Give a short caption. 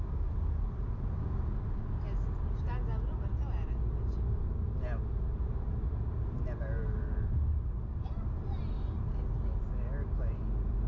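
Steady low road and engine rumble of a car driving along a motorway, heard inside the cabin, with voices talking now and then over it.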